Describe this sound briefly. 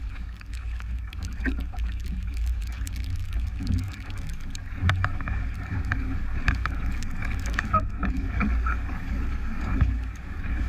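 Wind buffeting a boat-mounted action camera's microphone over rushing water as a 29er skiff sails fast in strong wind, with scattered sharp ticks of spray striking the hull and camera.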